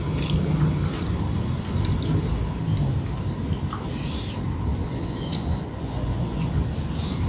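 A steady, high-pitched insect drone that dips in pitch briefly about five seconds in, with a few faint clicks.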